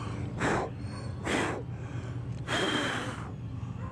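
A person blowing three puffs of breath at close range onto pollen-coated car glass to blow the pine pollen off, the third puff the longest.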